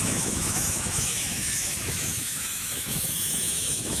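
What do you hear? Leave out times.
Narrow-gauge saddle-tank steam locomotive moving slowly past, hissing steam steadily, with a low rumble underneath. Steam pours out at rail level around its cylinders, as from open cylinder drain cocks.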